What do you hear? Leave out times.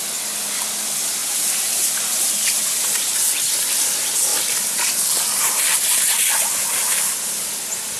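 Water hissing and spraying from a leak in a garden hose onto concrete, with irregular splashing.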